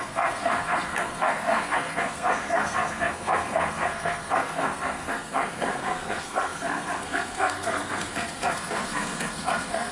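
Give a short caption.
G-scale model steam locomotive running along garden railway track, with a steady rhythmic chuffing beat and a stretch of steam-like hissing later on.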